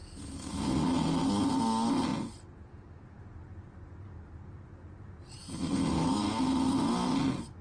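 A sleeping man snoring: two long snores about five seconds apart, each lasting around two seconds.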